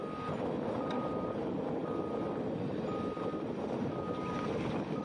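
Backup alarm beeping steadily, one half-second beep about every second, over the steady running of heavy earthmoving machinery as an excavator loads a mining dump truck.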